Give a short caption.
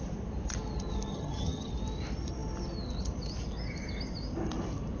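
Star tortoise biting and chewing a raw green vegetable: a few sharp, crisp bites.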